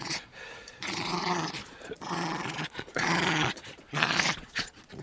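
Yorkshire terrier growling: a string of short growls, about one a second, as it nips at a man's hand in rough play.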